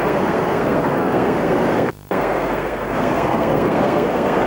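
Small waves breaking and washing onto a shore, a steady rushing of surf. The sound cuts out for a moment about two seconds in.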